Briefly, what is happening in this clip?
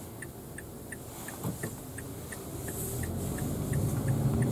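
Cabin sound of a Mazda Biante's 2.0-litre SkyActiv petrol engine and tyres.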